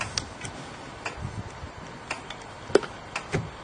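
Windshield wiper blade being worked onto its wiper arm: a sharp click at the start, then scattered faint clicks and ticks as the blade is pulled forward and slid into place.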